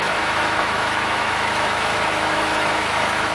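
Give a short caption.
Multipro GG 3900 portable generator engine running steadily under the load of an inverter stick welder, with the welding arc sizzling. The engine holds an even note without hunting.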